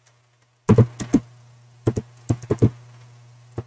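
Computer keyboard keystrokes: about four quick key presses about a second in, about six more between two and three seconds in, and a single one near the end. A faint steady low hum runs under them.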